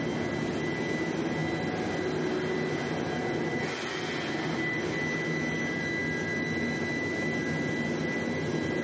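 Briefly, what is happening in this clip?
Steel pipe induction heat treatment line running: a loud, steady machine noise with a constant high-pitched whine over it.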